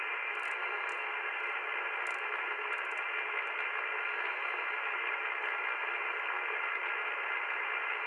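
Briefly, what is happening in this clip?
Shortwave band noise hissing steadily from an AOR AR-8600 communications receiver in upper-sideband mode as it is tuned slowly up through about 2.8 to 3 MHz. Faint steady whistles of carriers sit in the hiss, and there are scattered faint clicks.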